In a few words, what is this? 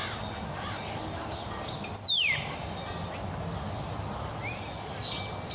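bird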